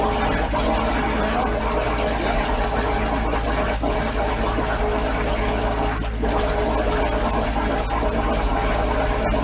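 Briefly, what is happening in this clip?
A drain jetter running steadily: the engine and high-pressure pump work at a constant load while the jetting hose washes out the blocked drain.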